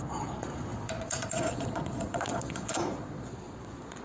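Links of an old motorcycle roller chain, on a homemade chain wrench, clinking against a steel hex nut and the wrench's pipe handle as the chain is wrapped around the nut. A cluster of sharp metal clicks runs from about one to three seconds in.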